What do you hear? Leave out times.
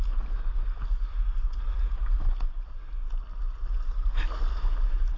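Wind buffeting an action camera's microphone over the wash and slap of seawater around a stand-up paddleboard, with a few sharp splashes.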